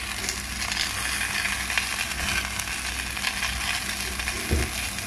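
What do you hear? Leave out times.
Marinated chicken leg quarters sizzling as they brown in a stainless steel pot over medium heat, with a few scrapes and knocks of a silicone spatula.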